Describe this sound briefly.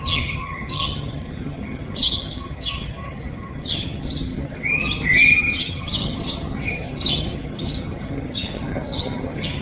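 Birds chirping in the background: many short, high chirps overlapping throughout.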